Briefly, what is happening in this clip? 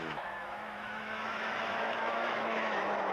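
Rally cars driven flat out on a twisty tarmac stage, one after another. Their engines rev up and drop back as the drivers change gear and brake into corners, with tyres squealing at times. The sound cuts abruptly from one car to the next a few times.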